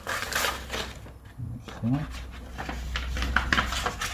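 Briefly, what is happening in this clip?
Scissors cutting a sheet of paper: an irregular run of crisp snips mixed with the paper rustling as it is turned and handled.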